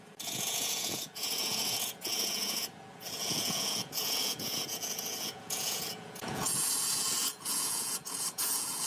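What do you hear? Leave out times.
A hand tool rubbing and scraping against redwood spinning on a large wood lathe, in uneven stretches broken by many short pauses.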